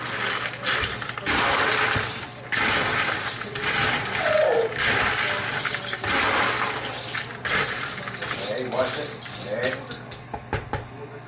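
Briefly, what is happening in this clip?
Dry snack mix of pretzel sticks, pretzel twists, Bugles and peanuts being stirred with a plastic spoon in a large plastic bowl.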